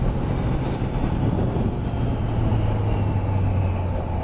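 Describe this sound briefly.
Triumph Trident 660 three-cylinder engine running under way, with wind rushing over the helmet microphone.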